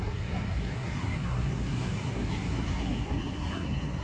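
Night street traffic with motorcycles and cars passing, a continuous low rumble, with faint voices in the background. A thin steady high tone comes in about three seconds in.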